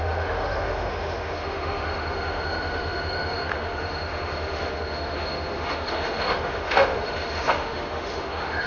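Freight cars rolling slowly past behind an EMD GP40 diesel, with a steady high wheel squeal over a low rumble. Two sharp clanks come about seven seconds in, as the wheels cross a rail joint.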